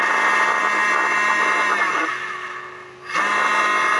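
Small brushless DC motor, driven through an ESC and controlled by a servo tester, running free with a steady whine. About two seconds in it slows, dropping in pitch and fading, then spins back up to speed a little over a second later.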